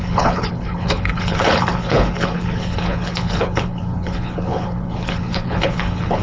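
Padded mailer being handled and opened: scattered soft rustles and small clicks, with one sharper click a little under two seconds in, over a steady low hum.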